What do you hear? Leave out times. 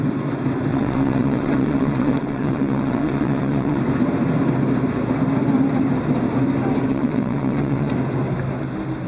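A boat's engine running steadily with a low hum, over a constant rushing noise of water and air.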